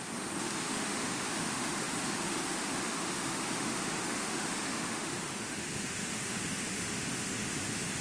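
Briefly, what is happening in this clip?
Flash-flood water rushing down a rocky streambed, a steady, unbroken rush.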